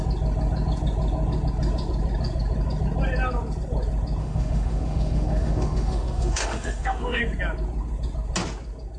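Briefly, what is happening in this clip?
A vehicle engine idling steadily close by, a constant low rumble.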